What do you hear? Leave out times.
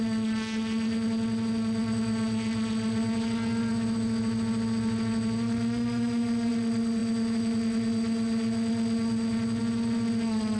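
A small drone's electric motors and propellers whining at a steady pitch.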